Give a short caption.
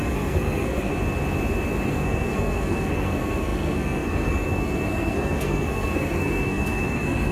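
Airliner cabin noise in flight: a steady rush of engine and airflow with a thin, steady high whine over it.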